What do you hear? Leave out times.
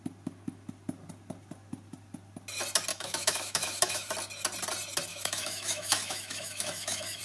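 A kitchen utensil stirring in a pot.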